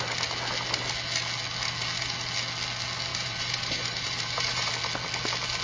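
Small electric motor of a battery-powered toy train whirring steadily, with a few faint clicks.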